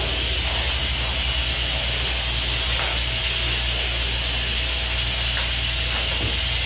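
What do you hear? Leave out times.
A steady hiss with a low hum underneath, broken by a few faint knocks and taps.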